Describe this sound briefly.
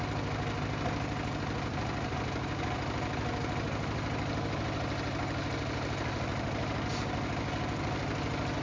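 Small single-cylinder stationary diesel engine running steadily under load, driving a homemade log saw that is cutting a teak log.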